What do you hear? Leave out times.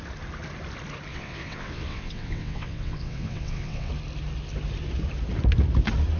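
Vehicle driving slowly over a rough, rutted dirt road, heard from inside the cab: a steady low engine hum with several loud knocks and rattles as the body jolts over bumps and ruts.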